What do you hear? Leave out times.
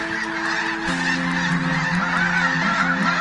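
A large flock of wild geese calling, many overlapping high, yelping calls.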